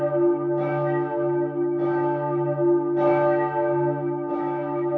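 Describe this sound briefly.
Large church bell of Bremen Cathedral swinging in full peal, its clapper striking in a steady, even rhythm. Each stroke rings on and fades, over a steady low hum.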